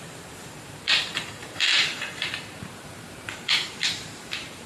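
Light taps and clicks of alphabet puzzle pieces being picked up and set into a wooden puzzle board: about seven short taps, the loudest about two seconds in.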